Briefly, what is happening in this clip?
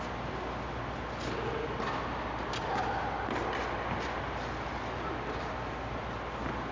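Tennis balls struck by a racket and bouncing on an indoor hard court.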